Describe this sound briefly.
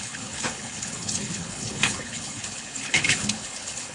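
Pork simmering in its juices in a wok on the stove, a steady hissing and bubbling, with a few short clicks.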